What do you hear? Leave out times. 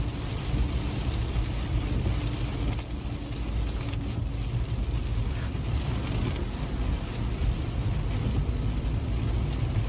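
Steady cabin noise of a car driving on a wet road in rain: a low rumble of engine and tyres, with rain hitting the windscreen and body as an even hiss.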